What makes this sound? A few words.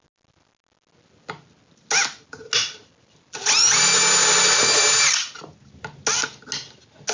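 power drill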